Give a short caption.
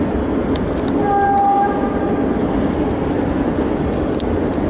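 Steady low rumble of a coupled pair of Tatra T3 trams approaching on the rails.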